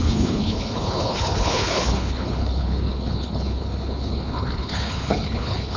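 Yokomo YZ-10 electric RC buggy running on a grass track. Its motor whine and tyre noise swell briefly about one and a half seconds in, over a steady low hum, with one sharp click near the end.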